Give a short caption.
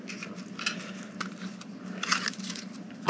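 Plastic toy packaging and a plastic tote bag being handled: crinkling and crackling.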